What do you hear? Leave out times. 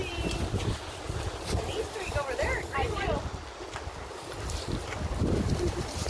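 Wind rumbling on a phone microphone, with faint distant voices.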